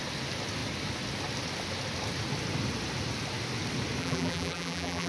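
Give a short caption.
Heavy rain pouring down, a dense, steady hiss.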